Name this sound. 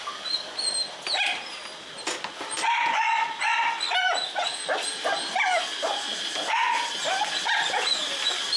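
dog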